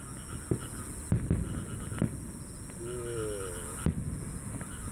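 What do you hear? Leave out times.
Aerial fireworks bursting overhead: dozens of sharp bangs, irregularly spaced, sometimes two or three in quick succession.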